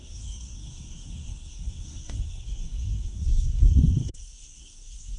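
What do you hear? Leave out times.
Steady high-pitched chorus of insects in summer woodland.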